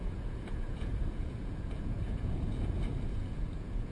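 Steady low rumble of wind and water moving around a kayak on calm sea, with a few faint ticks scattered through it.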